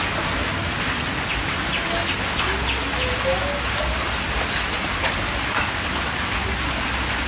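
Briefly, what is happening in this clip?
Steady, even background hiss like rain or a fan.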